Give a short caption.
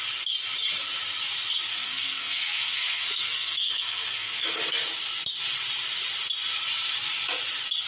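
Green chilli, garlic and coriander mash sizzling in oil in a hot pan, with a spatula scraping and stirring it against the pan now and then.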